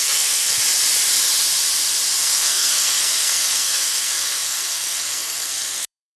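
Marinated chicken tikka pieces sizzling steadily as they are scraped into a hot nonstick frying pan. The sizzle cuts off suddenly near the end.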